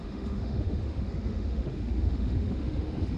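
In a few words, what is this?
truck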